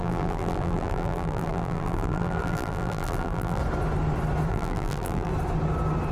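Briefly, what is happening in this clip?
Scania N280UD double-decker bus's five-cylinder diesel engine running steadily at speed, a loud constant drone heard from inside the passenger saloon.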